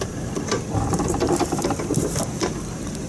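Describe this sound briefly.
Irregular small clicks and scrapes of a metal key working chewing gum into the keyway of a clear practice cylinder lock. The gum is being packed in to push the pin stacks up.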